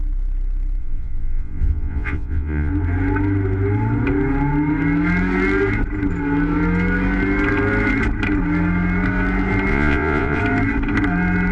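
Ford Fiesta ST's engine heard from inside the cabin under hard acceleration. After a low, steady drone, the revs climb and drop back three times, about every two and a half seconds, as it shifts up through the gears.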